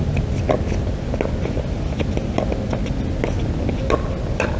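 Pickleball rally: a run of sharp, short pops from paddles hitting the plastic ball and the ball bouncing on the hard court, about seven in all, the loudest about one and a half seconds in. A steady low rumble runs under them.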